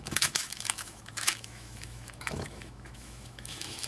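Clear plastic packaging crinkling and crackling as it is handled, with a run of quick crackles in the first second and a half and only a few faint ones after.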